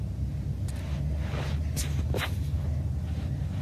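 Plastic Lego bricks of a puzzle box being handled and pushed, giving two light clicks about halfway through over a low steady rumble.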